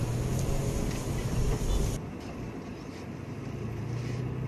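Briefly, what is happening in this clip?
Small car's engine and road noise heard from inside the cabin as it pulls away.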